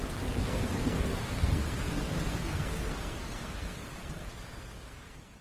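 Steady rain with a low rumble of thunder, swelling slightly about one and a half seconds in, then fading out gradually to silence.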